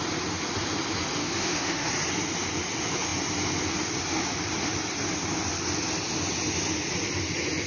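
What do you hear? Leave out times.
Waterfall.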